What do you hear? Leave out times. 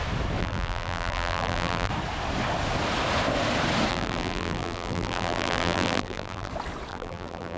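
Small waves breaking and washing over the shore, a dense rush with wind buffeting the microphone.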